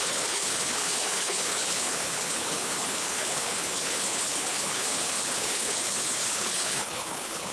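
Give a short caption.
Steady rain falling and splashing into standing water on a sidewalk and lawn, an even hiss of drops.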